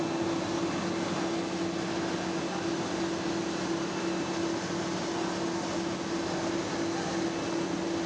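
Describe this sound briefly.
PVC profile extrusion line running in the factory hall.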